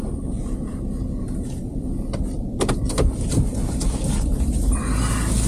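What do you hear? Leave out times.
Pickup truck's running engine, a steady low hum heard from inside the cab.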